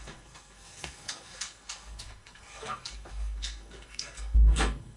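Scattered light clicks and taps from people and dogs moving about a small room, with a dull thump about four seconds in.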